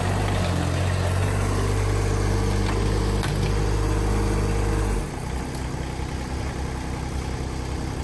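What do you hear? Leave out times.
Kubota U15 mini excavator's three-cylinder diesel engine running steadily.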